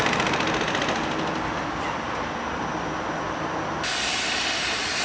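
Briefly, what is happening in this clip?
Heavy diesel demolition machinery, a tracked excavator among it, running in a loud mechanical din.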